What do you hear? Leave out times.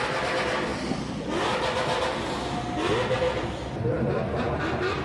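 Race cars accelerating hard past, engines revving up through the gears in a series of rising sweeps. The sound changes abruptly a couple of times as one car gives way to the next.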